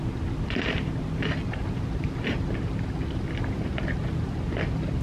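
Close-miked chewing and mouth sounds of someone eating a spoonful of ice cream sundae, with a few short crisp sounds; the loudest comes about half a second in.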